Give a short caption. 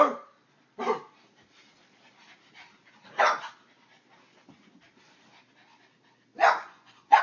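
Pugs barking as they scuffle.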